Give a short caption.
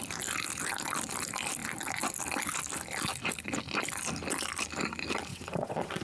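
Close-miked chewing and crunching of a Subway steak-and-cheese sandwich topped with Buldak spicy stir-fried noodles, a dense run of wet crackles and crunches.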